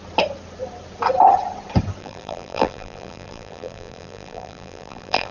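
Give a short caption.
A utility knife slitting open a padded paper mailer: scattered sharp clicks and taps with a brief crinkle of the envelope.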